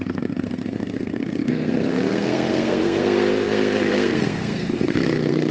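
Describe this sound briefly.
Off-road kart's 1000cc KTM engine revving hard as the kart is driven on dirt.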